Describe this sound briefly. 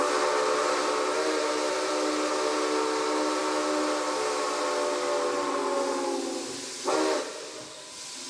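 Nickel Plate Road 765, a 2-8-4 Berkshire steam locomotive, hissing loudly as steam vents from its cylinder cocks, while its chime steam whistle sounds the grade-crossing signal.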